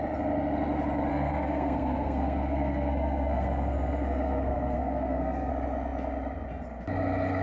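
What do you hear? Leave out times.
Claas Xerion 5000 tractor's engine running under load as it pushes and packs chopped corn silage with its front blade.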